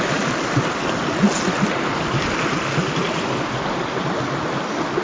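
Small mountain stream running over rocks with a steady rush of water. Two faint ticks come near the start and about one and a half seconds in.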